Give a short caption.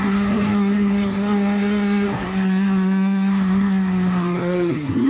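Tractor engine running hard at high revs in a sprint race, with a steady, strong engine note.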